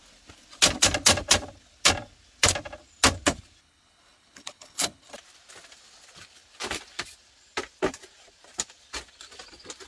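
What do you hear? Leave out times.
Split-bamboo strips clattering, knocking and scraping as they are handled and fitted against a bamboo wall frame, with irregular clicks and rustling.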